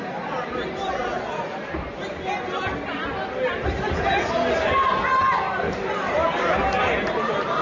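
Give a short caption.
Crowd of spectators around a boxing ring chattering and calling out in a large hall, many voices overlapping.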